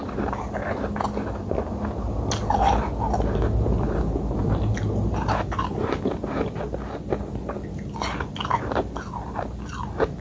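Close-up biting and chewing of crumbly, snow-like frozen ice: an irregular run of crisp crunches and crackles as the ice is bitten off and broken between the teeth.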